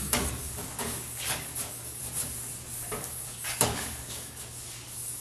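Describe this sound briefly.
Thin aluminium sheet being wiped with a cloth rag and shifted on the rolls of a slip roller: rubbing swishes with scattered knocks and rattles from the loose panel, over a low steady hum.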